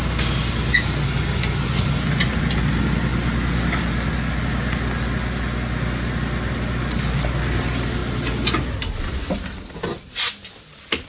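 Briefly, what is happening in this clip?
School bus engine idling steadily.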